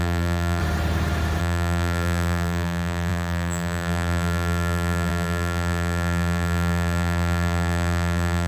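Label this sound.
truck engine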